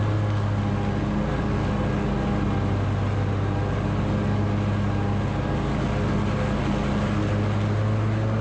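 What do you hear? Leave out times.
Scag Tiger Cat zero-turn mower cutting grass: its engine and the 61-inch deck's spinning blades run steadily at a constant pitch.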